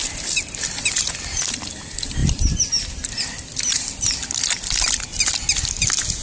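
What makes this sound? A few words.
bird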